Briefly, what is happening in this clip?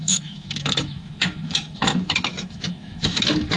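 Ratchet wrench clicking as it works on an alternator mounting bolt.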